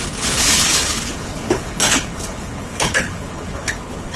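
Clothes rustling, then a few sharp clicks of clothes hangers knocking against the hanging rail as garments are hung up and taken down.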